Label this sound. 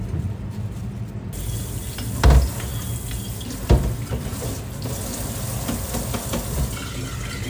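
water tap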